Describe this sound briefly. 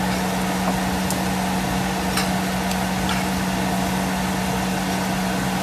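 Food sizzling in a frying pan over a steady low hum, with a few scattered small pops.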